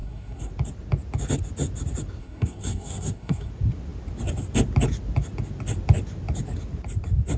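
Kaweco Special mechanical pencil lead scratching on paper in short strokes as Japanese kana are written by hand, with a brief pause about halfway.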